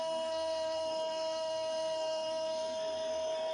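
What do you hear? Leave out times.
A football commentator's goal cry for a converted penalty.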